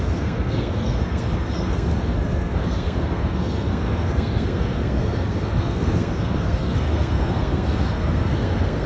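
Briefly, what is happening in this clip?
Sparrows giving short, faint chirps scattered through, over a steady low background rumble.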